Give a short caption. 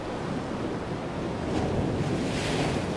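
Atlantic surf breaking and washing in steadily.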